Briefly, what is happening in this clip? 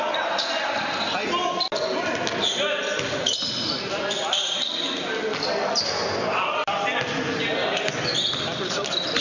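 Basketball bouncing on a gym floor during play, with many short thuds, over voices in a reverberant large hall.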